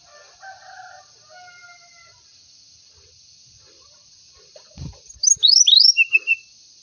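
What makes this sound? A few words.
flycatcher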